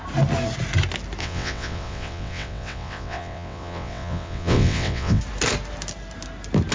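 Scattered light clicks, rattles and rubbing from a handheld phone being moved around, with a few sharper knocks about four and a half to six and a half seconds in.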